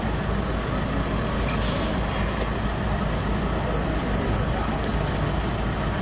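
Steady, even rumble of an ambulance engine idling, with no change in pitch or level.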